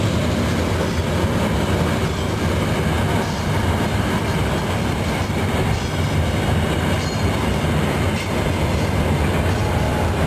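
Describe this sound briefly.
Freight train of loaded open-top hopper cars rolling past: a steady, loud rumble and clatter of steel wheels on the rails, with scattered clicks from the wheels over the rail joints.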